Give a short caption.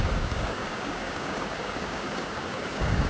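Steady rush of flowing mountain-stream water.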